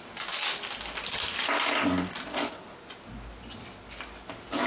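A small plastic zip bag crinkling as it is handled and opened, with light clinks of small mounting hardware inside it. The sounds come in short irregular bursts, with a quieter stretch in the middle.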